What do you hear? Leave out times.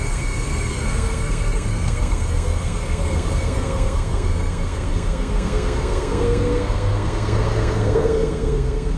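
Road traffic: vehicle engines rumbling as they pass.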